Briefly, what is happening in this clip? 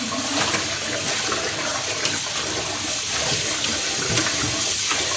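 Water running steadily from a kitchen tap into the sink.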